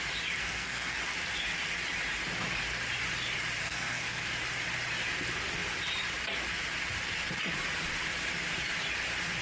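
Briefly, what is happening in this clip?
Baby potatoes sizzling steadily as they fry in a skillet. A spoon knocks and scrapes against the pan a few times as they are stirred.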